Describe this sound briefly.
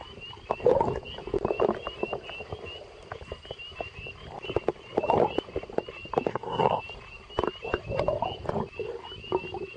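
A chorus of frogs calling.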